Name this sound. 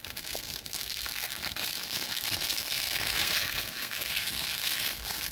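plastic wrap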